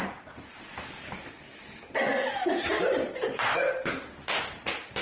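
A single sharp hand slap at the start, then, after a brief lull, hard laughter in bursts broken by a few sharp hand smacks.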